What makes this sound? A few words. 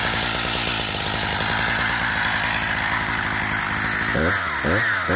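chainsaw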